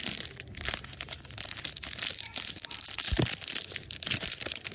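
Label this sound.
booster pack wrapper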